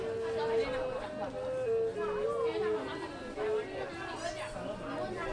No., Jishan Street, Ruifang District, New Taipei City, Taiwan - Audio Postcard, Taiwan, JiuFen Old Street (九份老街), 12 11 2018
Recorded street scene at JiuFen Old Street (九份老街) with my Tascam DR-40
Voices of vendors, visitors and an erhu player in the background.
Find more recordings trough following link:
12 November 2018, 11:00